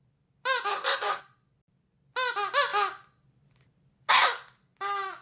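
Squeaky dog toy squeezed over and over. Two quick runs of squeaks, each squeak rising and falling in pitch, are followed by two longer single squeaks that fall in pitch, and another starts right at the end.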